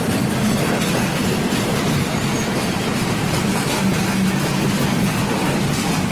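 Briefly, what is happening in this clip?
Freight cars of a CSX mixed freight train, boxcars and refrigerator cars, rolling past: a steady rumble of steel wheels on rail with many quick clicks and clacks through it.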